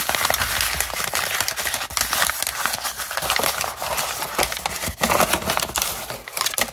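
Paper packaging crinkling and rustling as it is unwrapped by hand from a new thermostatic radiator trap cartridge, with many small crackles; it cuts off suddenly near the end.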